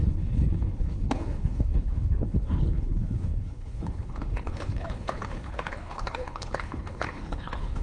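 A tennis rally on a clay court: sharp racket-on-ball hits a second or more apart over a steady low rumble. In the second half come a denser run of lighter clicks and a few brief voices as the point ends.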